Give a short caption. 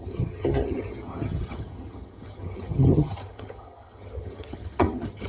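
Irregular knocks and thumps from handling a front-loading laundry machine's door and the clothes in it, about nine in all.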